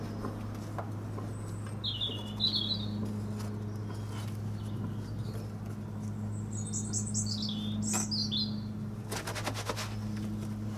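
Small bird chirping twice, a short burst of high notes about one and a half seconds in and a longer falling run of notes around six and a half to eight and a half seconds in, over a steady low hum. A cluster of light clicks comes near the end.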